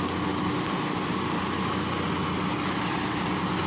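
Steady low drone of background noise with a faint constant hum, unchanging throughout.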